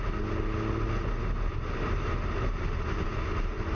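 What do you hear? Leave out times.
Triumph Speed Triple's three-cylinder engine running at a steady cruise, mixed with wind and road noise over the onboard camera.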